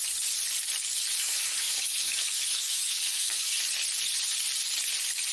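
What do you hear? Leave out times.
Chicken skewers frying in oil in a pan, a steady high sizzling hiss.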